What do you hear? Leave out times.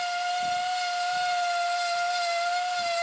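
DeWalt random orbital palm sander running on flat wood boards: a steady high whine with faint low scrubbing strokes underneath as it is moved over the surface.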